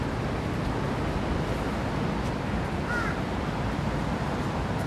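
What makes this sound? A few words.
bird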